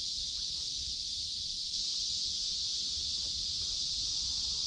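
Steady, high-pitched drone of insects from the trees, an even hiss with no breaks.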